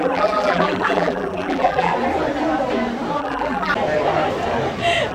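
Several people talking at once: overlapping conversational chatter in a room.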